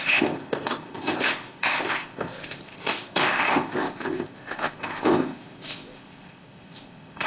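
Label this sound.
locks and keys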